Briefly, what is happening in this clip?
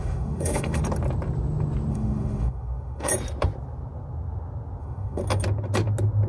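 Key ring jangling and the key clicking in the ignition switch as a truck's ignition key is turned, with several sharp clicks spread through.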